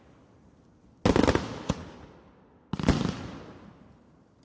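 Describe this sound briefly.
Consumer fireworks cake firing from the ground.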